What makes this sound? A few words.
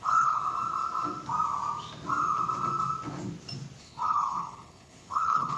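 lathe chuck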